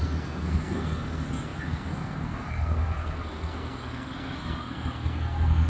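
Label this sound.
traffic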